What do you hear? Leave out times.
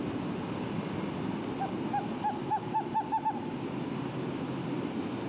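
An owl hooting.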